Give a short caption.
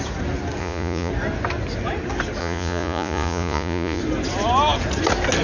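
Tennis serves.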